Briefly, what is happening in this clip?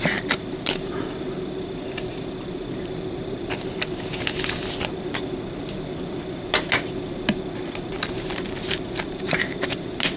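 Trading cards and rigid clear plastic card holders being handled on a tabletop.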